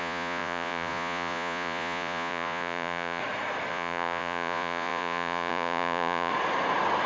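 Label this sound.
tram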